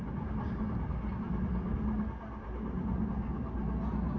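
Hankyu electric train running, a steady rumble with a low hum, growing slightly louder.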